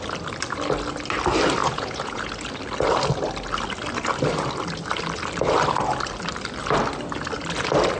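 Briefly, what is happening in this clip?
A spoon stirring sauce-coated rigatoni in a pot: wet squelching and slopping, with irregular sharp knocks as the spoon strikes the pot.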